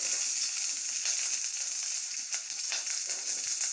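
Chopped garlic and green chillies sizzling in hot coconut oil with mustard seeds in a steel pan: a steady hiss with scattered sharp pops, the two strongest about a second in and about three seconds in.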